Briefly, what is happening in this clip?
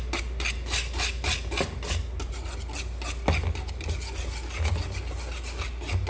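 Pancake batter being stirred briskly by hand in a stainless steel bowl.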